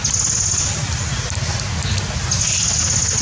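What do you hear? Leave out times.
Outdoor ambience.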